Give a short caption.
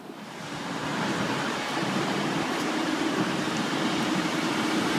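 Road traffic on a city street.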